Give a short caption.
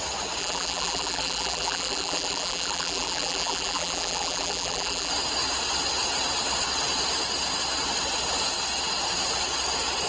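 Sandblasting nozzle blasting abrasive against steel plate, cleaning it for welding: a steady, loud hiss of air and grit that does not let up.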